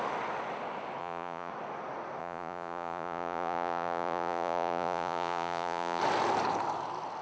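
Outdoor rushing noise, like wind or distant road traffic, that swells to its loudest a little past the middle and then fades away near the end.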